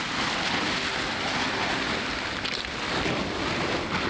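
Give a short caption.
A Hilleberg Tarp 20 UL's ultralight fabric rustling and flapping loudly as it is pulled from its stuff sack and shaken out, spread billowing over the ground.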